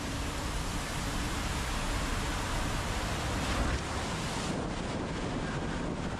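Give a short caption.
Steady loud rush of water and air inside an enclosed tube waterslide as a rider on an inflatable tube slides down, with low rumbling swells now and then.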